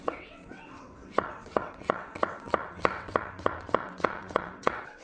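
Chef's knife slicing an English cucumber into strips on a wooden cutting board: one cut shortly after the start, then a steady run of knife strokes on the board, about three a second.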